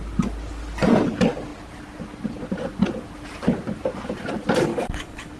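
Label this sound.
hand tools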